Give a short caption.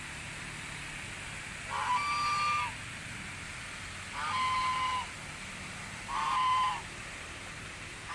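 Domestic geese honking.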